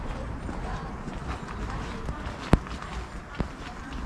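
Outdoor ambience on a paved footpath with footsteps and a few sharp clicks, the loudest a little before three seconds in.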